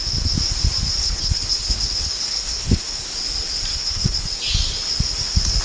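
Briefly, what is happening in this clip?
Crickets trilling steadily at night, with gusts of wind rumbling on the microphone.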